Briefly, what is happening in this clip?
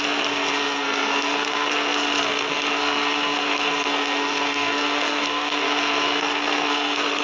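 Tandem paramotor trike's engine at high throttle for the take-off run.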